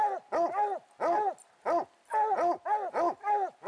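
Coonhounds barking treed at the foot of a tree: a steady run of loud barks, several a second and often in pairs, each rising and falling in pitch. This is the tree bark that tells the hunter the raccoon is up the tree.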